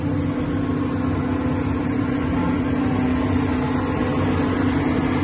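An engine running steadily at an even speed: a continuous drone with one strong, unchanging low tone.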